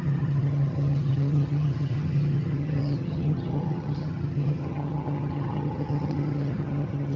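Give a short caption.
Domestic cat purring steadily: a continuous low, rapidly pulsing hum, the sign of a contented cat.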